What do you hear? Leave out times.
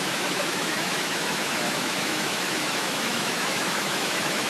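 Steady, even rush of water at Shiraito Falls, a low, wide waterfall where many thin streams spill down a broad rock face.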